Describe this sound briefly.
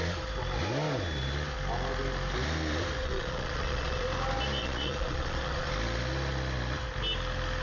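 BMW S1000RR inline-four engine at low speed in heavy traffic. The revs rise and fall with short throttle openings.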